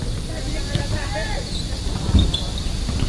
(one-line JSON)
{"title": "陽明運動公園, Taoyuan City - play basketball", "date": "2017-07-15 19:00:00", "description": "Next to the basketball court, Cicada", "latitude": "24.98", "longitude": "121.31", "altitude": "108", "timezone": "Asia/Taipei"}